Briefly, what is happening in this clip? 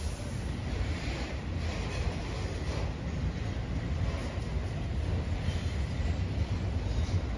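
Freight train rolling past close by: a steady heavy low rumble of cars and wheels on the rails.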